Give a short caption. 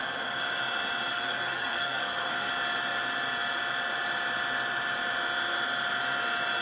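JMC iHSV57-30-18 180 W AC servo motor with integrated driver spinning unloaded at 3000 RPM: a faint, steady whine made of several fixed tones. The noise is really low, as expected with no load on the motor.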